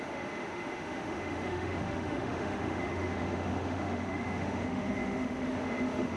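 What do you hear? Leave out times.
GE E42C electric locomotive pulling a passenger train out of the station and drawing past at low speed.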